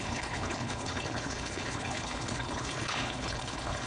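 Pot of ground beef, potato and tomato-sauce stew simmering on the stove, a steady bubbling hiss. There is one sharp knock about three seconds in.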